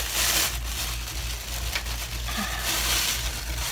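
Packaging rustling and tearing in a few soft bursts as a small boxed clock is unwrapped by hand.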